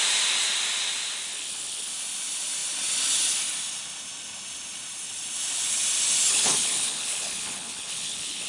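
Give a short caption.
Hunslet-built 1940 narrow-gauge steam locomotive Chaka's Kraal No. 6 hissing steam, with steam escaping from its cylinder drain cocks.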